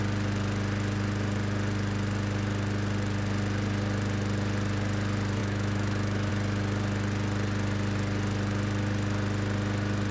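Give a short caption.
Push lawnmower's 6.25-horsepower single-cylinder engine running steadily after a primed cold start.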